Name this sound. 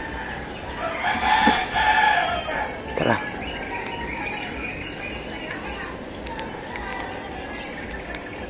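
rooster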